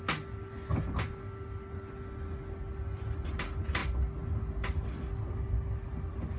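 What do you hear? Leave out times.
Heathrow Terminal 5 ULTra electric pod running along its guideway, heard from inside the cabin.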